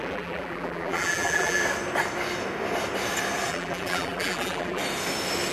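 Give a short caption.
Passenger train hauled by an SBB Re 460 electric locomotive running through the station tracks over a steady rolling rumble.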